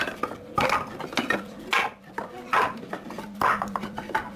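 Pine boards knocking and clattering against each other and the concrete floor as they are picked up and set down, about eight sharp knocks at uneven intervals.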